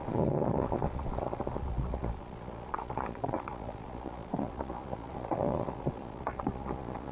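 Handling noise on an inflatable boat's rubber tube: a loud rub about half a second in, then scattered light knocks and clicks in two clusters, over a steady low rumble.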